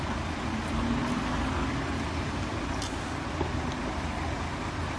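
Steady road traffic on a city street, with one engine note rising briefly about a second in.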